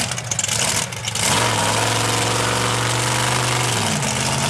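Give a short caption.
Monster truck engine revving up and down in repeated throttle pulls as the truck drives.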